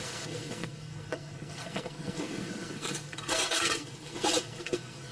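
Camping gear being unpacked from a backpack by hand: a few short rustles and clinks, the two loudest about three and a half and four and a half seconds in.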